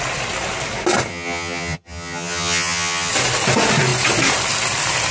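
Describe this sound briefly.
Chicken pieces sizzling steadily as they fry in a wok over high heat.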